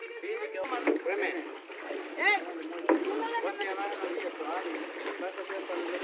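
Water splashing and sloshing around a loaded aluminium rowboat as it is pushed off with a wooden pole, with a few sharp knocks. Several voices chatter over it.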